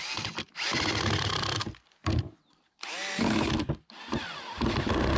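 Cordless drill-driver driving self-tapping screws into plywood. It runs in several short bursts of about a second each, with brief pauses between.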